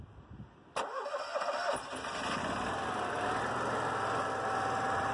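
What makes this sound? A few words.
generator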